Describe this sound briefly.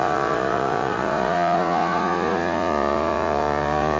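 FoodSaver vacuum sealer's pump motor running steadily, drawing the air out of a bag before the heat seal.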